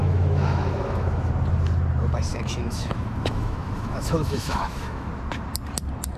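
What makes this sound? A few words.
hose spray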